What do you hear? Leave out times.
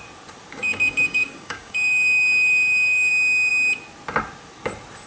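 Multimeter continuity beeper sounding on a lawnmower's ignition kill circuit. First come short broken beeps as the probe makes and loses contact.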